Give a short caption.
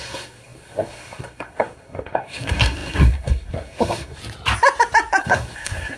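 Bernese Mountain Dog puppy playing with a rubber ball on a carpeted floor.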